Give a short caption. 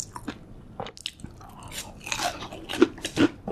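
Close-miked chewing with frequent crisp crunches: a breaded, deep-fried pork cutlet being eaten with curry rice, the crust crackling with each bite.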